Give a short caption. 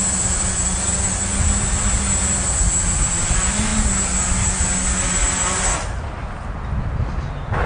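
Small electric quadcopter's brushless motors and propellers buzzing steadily, with a high whine, the pitch wavering up and down as the throttle changes.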